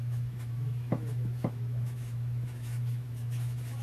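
Sharpie markers stroking on paper as people write, over a steady low hum. Two light taps about a second and one and a half seconds in.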